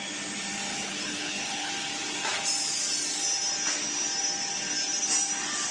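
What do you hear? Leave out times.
Twin-spindle CNC drilling machine running, a steady rush of noise with a low hum.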